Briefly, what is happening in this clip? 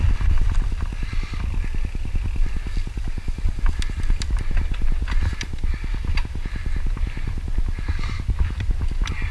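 Mountain bike descending a dirt trail.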